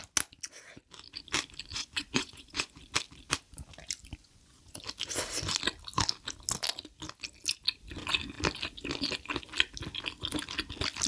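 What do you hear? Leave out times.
Close-miked eating of spicy stir-fried cuttlefish with thin wheat noodles and bean sprouts: chewing, slurping and crunching in uneven bursts of mouth sounds.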